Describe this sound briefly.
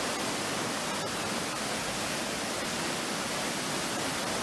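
River water rushing over a low two-step weir, a constant, even roar of white water.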